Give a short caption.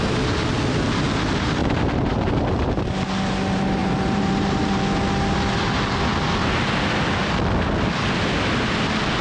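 750 Formula race car's engine running hard, heard from on board over a rush of wind.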